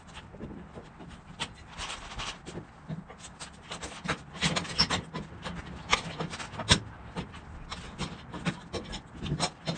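Irregular knocks, taps and scraping of wood and hand tools as wooden fire blocks are worked loose from the framing, with one sharper knock about six and a half seconds in.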